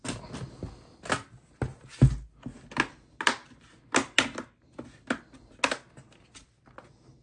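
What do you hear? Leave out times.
Plastic bottom cover of a Dell Precision 3540 laptop being pressed onto the chassis, its clips snapping into place: an irregular string of sharp clicks and snaps, a few with a dull knock.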